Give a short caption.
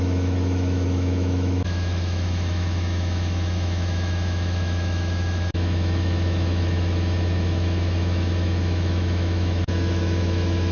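Vacuum truck running with its suction pump working on the hose: a steady low mechanical hum with a few steady tones above it, shifting abruptly in pitch and level several times.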